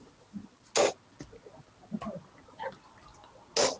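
Two darts striking a bristle dartboard, two short sharp hits about three seconds apart.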